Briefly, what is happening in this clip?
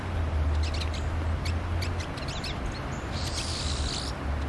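A flock of pine siskins twittering: many short chirps, one after another almost without pause, as the birds talk to each other incessantly.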